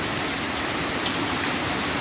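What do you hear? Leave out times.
Steady rush of heavy rain and fast-flowing floodwater running across a flooded street.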